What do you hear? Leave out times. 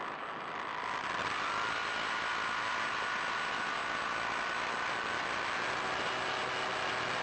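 Easystar model plane's electric motor and propeller running with a steady rush of noise.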